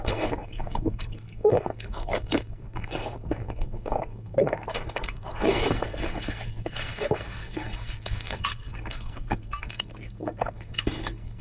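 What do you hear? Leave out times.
Close-miked eating sounds: chewing.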